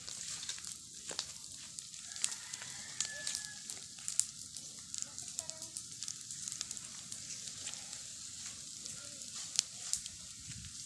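Open fire of dry bamboo pieces and sticks crackling around bamboo tubes, with irregular sharp pops and snaps over a steady hiss.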